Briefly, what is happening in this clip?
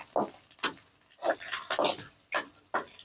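Metal ladle scraping and knocking against a metal wok while stirring dried anchovies frying in oil: about nine short strokes at an uneven pace.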